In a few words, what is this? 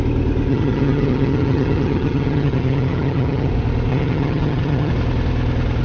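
outboard motor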